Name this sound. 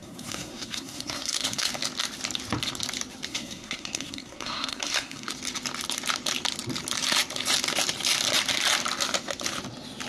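pack wrapper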